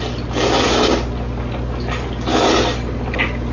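A person slurping instant ramen noodles, two short airy slurps, over a low steady hum.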